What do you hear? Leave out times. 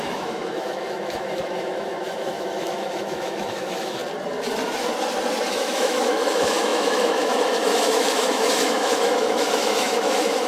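Pressurised liquid-fuel camping stove burning steadily under a covered pot, a continuous rushing hiss.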